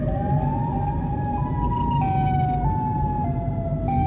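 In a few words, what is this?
siren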